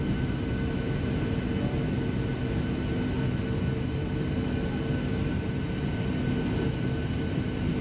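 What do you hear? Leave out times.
Inside the cabin, the engines and airflow of a Boeing 737-600 make a loud, steady rush with whining tones as it lands.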